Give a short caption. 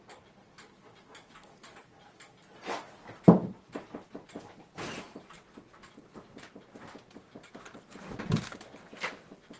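Irregular small metallic clicks and taps from a brass clock movement's strike levers and parts being handled, with a few louder knocks.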